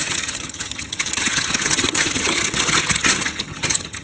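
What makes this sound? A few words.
plastic bag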